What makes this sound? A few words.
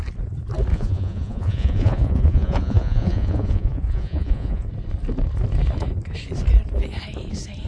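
wind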